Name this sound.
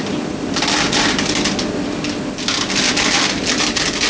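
hands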